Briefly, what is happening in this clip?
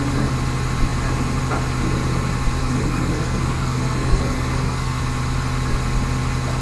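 Steady low electrical hum from an old digitised recording.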